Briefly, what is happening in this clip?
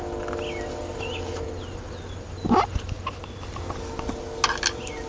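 Outdoor ambience.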